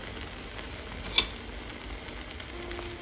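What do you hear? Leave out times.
Egg and tortilla frying in butter in a pan, a soft, steady sizzle.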